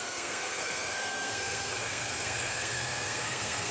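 Small gas turbine (jet-type) engine running, a high whine climbing slowly and steadily in pitch over a constant rush of air.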